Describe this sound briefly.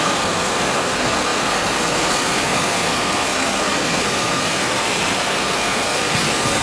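Automatic piston-type oil filling machine and its bottle conveyor running: a steady mechanical whir with a thin, steady high tone running through it.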